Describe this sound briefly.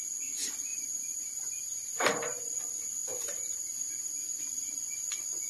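A shovel scooping sheep droppings off the ground and tipping them into a wheelbarrow: a few short knocks and scrapes.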